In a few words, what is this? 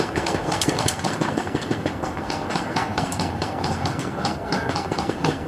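airsoft gun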